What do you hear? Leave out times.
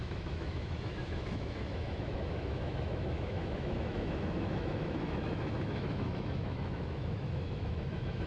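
Freight cars of a mixed freight train (tank cars, refrigerated boxcars and covered hoppers) rolling past close by: the steady, loud rumble and rattle of steel wheels on rail.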